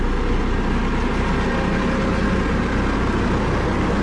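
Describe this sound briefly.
Dynapac CC522 tandem asphalt roller's diesel engine running steadily at a constant pitch.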